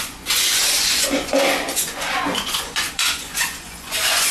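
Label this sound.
putty knife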